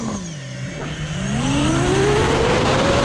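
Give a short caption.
An FPV racing quadcopter's brushless motors whine, the pitch rising and falling with the throttle.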